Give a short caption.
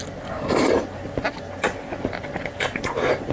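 Close-miked eating of spicy glass noodles: wet chewing with rapid mouth clicks and lip smacks throughout. A few short slurps stand out.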